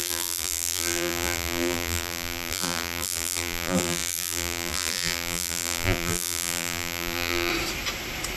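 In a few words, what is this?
trading cards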